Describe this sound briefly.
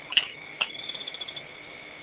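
Evening insect chorus at a waterhole.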